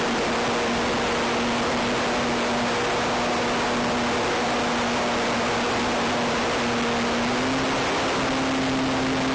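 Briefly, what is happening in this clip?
Model plane's motor and propeller humming steadily under a loud, constant hiss of air and onboard audio.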